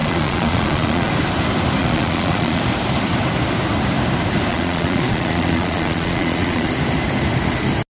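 Water rushing steadily over a low concrete weir and churning into foam below it, an even, unbroken roar that cuts off suddenly near the end.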